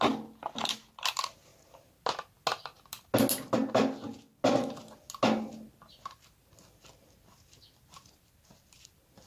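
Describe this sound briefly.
Handling noise from a microwave oven being taken apart: scattered clicks, knocks and short rattles of plastic and sheet metal as the control panel is worked off the steel cabinet, with quiet gaps between.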